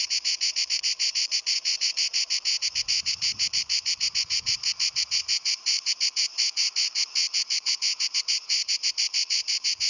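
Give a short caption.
Cicadas chorusing: a loud, steady buzz made of rapid, even pulses.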